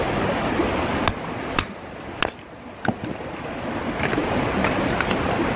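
Knife batoned through a stick with a wooden baton: three sharp wood-on-steel knocks about half a second apart, a little over half a second in, then a softer knock. A creek rushes steadily underneath.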